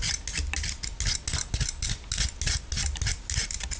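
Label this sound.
food shaving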